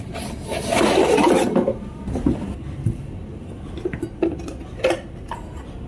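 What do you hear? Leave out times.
Unboxing handling noise: a cardboard box and its packing being handled and scraped as an enamel saucepan is slid out.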